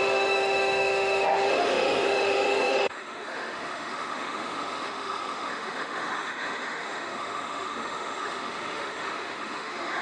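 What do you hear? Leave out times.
Handheld leaf blowers running in a string of short clips, their motor whine dipping and rising as they spin down and up, with dogs barking and snapping at the nozzle.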